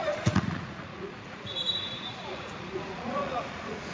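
A football thudding once about half a second in, with faint shouts of players on the pitch around it.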